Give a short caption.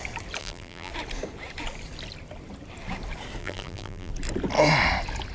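Small waves lapping and slapping against a plastic fishing kayak's hull.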